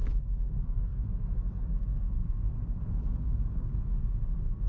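Steady low rumble of a car being driven, heard from inside the cabin: road and engine noise.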